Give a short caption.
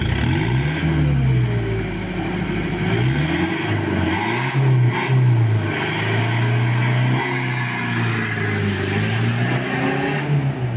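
Mitsubishi L200 pickup's 4D56 turbo-diesel engine, idling steadily.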